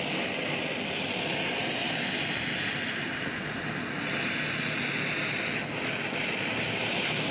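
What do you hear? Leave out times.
Handheld gas torch burning with a steady hiss, its flame heating the bushing on a washing-machine transmission shaft so the metal expands and the bushing loosens.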